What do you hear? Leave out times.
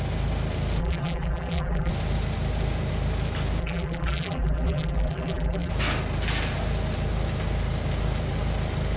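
An engine running steadily at constant speed, a low even hum, with a few brief sharp knocks over it.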